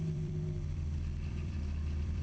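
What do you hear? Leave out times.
Yamaha VMAX SHO 225 hp V6 four-stroke outboard driving a Ranger Z119 bass boat at speed over the rush of water, heard close up from the stern.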